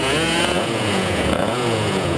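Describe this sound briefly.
Racing kart engines revving hard and dropping off again and again through the corners.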